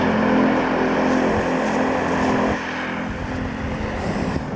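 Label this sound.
vehicle engine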